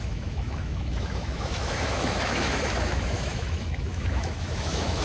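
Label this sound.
lake waves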